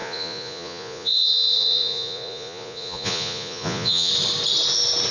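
Basketball game on a hardwood gym court: sneakers squeaking high and sharp about a second in and again around four seconds, with a couple of ball bounces echoing in the hall between them.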